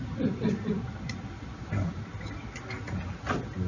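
A few light clicks and taps of metal as the rods of an adjustable ground-plane antenna are handled and set, over a faint low room murmur.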